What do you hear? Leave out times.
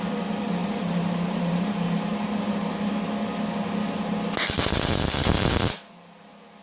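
Eastwood MIG 175 welder laying a row of tack welds.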